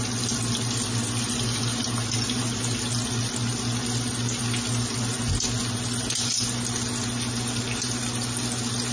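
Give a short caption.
Battered onion rings deep-frying in hot oil in a cast-iron skillet: a steady bubbling sizzle, with a few clicks of metal tongs against the pan as the rings are turned. A steady low hum runs underneath.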